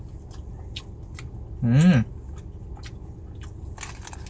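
A person chewing a mouthful of sauced fried chicken, with small wet mouth clicks. About two seconds in comes a short hummed "mmm" that rises and falls in pitch.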